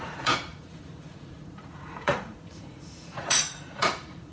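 Kitchen dishes and containers knocking against the countertop as they are handled: four short, sharp clacks, the third a little longer and rattlier.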